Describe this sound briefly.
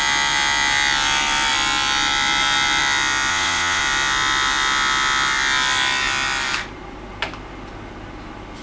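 Steady electric buzz from a small vibrating device held against a bowl, setting it vibrating for a measurement.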